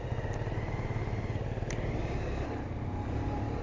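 Motorcycle engine running steadily as the bike rides along. Two short clicks come about half a second and two seconds in.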